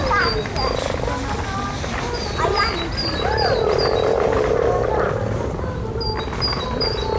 Dell pocket Park pond, mating frogs, kids playing in the playground